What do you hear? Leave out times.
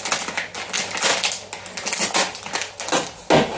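A plastic candy bag being cut open with a small knife: irregular crackles and clicks from the film.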